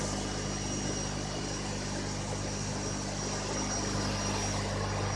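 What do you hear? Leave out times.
Steam turbine-generator sets running in a power station's turbine hall: a steady low hum made of several pitches, growing louder and softer by turns.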